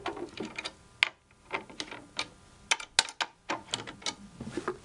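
Drum key turning the tension rods of a tom-tom's batter head: a string of irregular metallic clicks and ticks as the head is slackened right down to zero tension to be reseated.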